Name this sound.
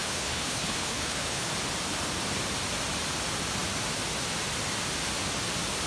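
waterfall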